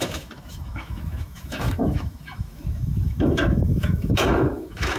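A dog panting in irregular noisy bursts, the longest and loudest swelling up about four seconds in.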